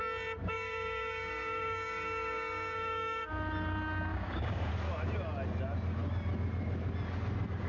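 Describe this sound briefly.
Lifeboat horns sounding over a steady low rumble.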